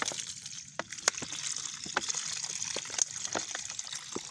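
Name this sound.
pouring liquid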